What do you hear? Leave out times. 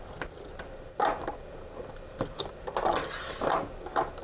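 Handling noise from an electrical cable being pulled through a coiled cord and dragged over a tabletop and plastic motor housing: scattered light clicks and rustles.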